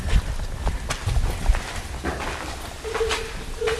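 Footsteps on sandstone and grit, a sharp step about once a second, over low rumbling thumps from a handheld camera microphone being jostled while walking.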